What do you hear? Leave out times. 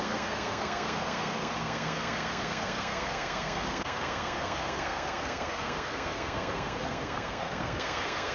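Cars and a van driving through a flooded street, tyres swishing and splashing through deep water with engines running, over a steady rush of floodwater.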